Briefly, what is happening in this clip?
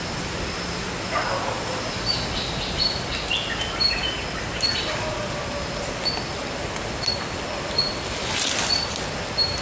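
Outdoor background of a steady, high-pitched insect whine.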